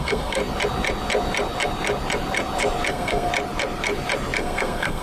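Steady, even ticking, about four sharp ticks a second, clock-like, over a faint steady tone.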